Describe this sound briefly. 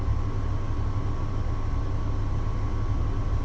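Steady low electrical hum with a constant thin whine above it, as from a kitchen appliance running.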